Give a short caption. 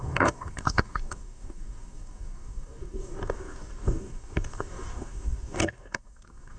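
Sea water sloshing and splashing around an action camera moving between the surface and underwater, with irregular sharp knocks and bubbling.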